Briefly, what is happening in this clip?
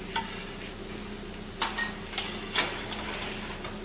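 Scattered light clicks and clinks of laboratory glassware and clamps being handled.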